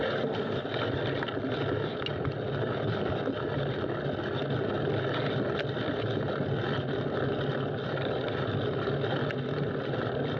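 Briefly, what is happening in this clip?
Steady riding noise from a mountain bike climbing a dirt trail, picked up by a camera mounted on the bike: tyre and wind rumble on the microphone.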